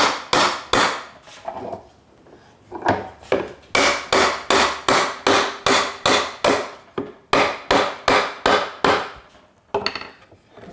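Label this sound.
mallet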